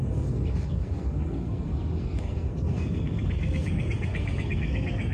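A wild songbird sings a dry trill of rapid, evenly spaced notes, about nine a second, starting about two and a half seconds in and lasting a little over two seconds, over a steady low outdoor rumble.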